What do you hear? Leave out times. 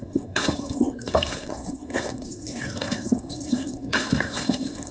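A spoon stirring chopped vegetables into thick cheese sauce in a crock pot: wet, sloppy mixing sounds with frequent light knocks and scrapes of the spoon against the pot.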